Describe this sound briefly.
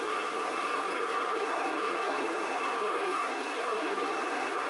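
Steady hum of a ship's machinery, an even drone with a few constant tones in it.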